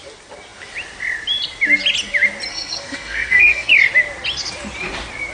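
A bird chirping: a quick run of short rising and falling chirps that starts about half a second in and goes on until shortly before the end.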